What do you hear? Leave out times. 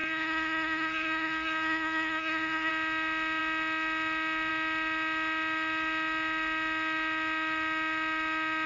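The motor and propeller of an RC flying wing, heard from the camera on board, running flat out with a steady whine at one unchanging pitch. Full throttle is needed to carry the weight of the GoPro.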